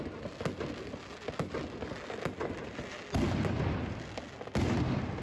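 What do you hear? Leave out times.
Aerial fireworks shells bursting overhead in a steady barrage.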